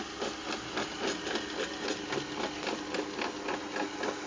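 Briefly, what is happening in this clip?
Vintage power hacksaw, belt-driven by an electric motor, running with a steady hum under a rhythmic back-and-forth rasp as the blade strokes through stock clamped in its vise.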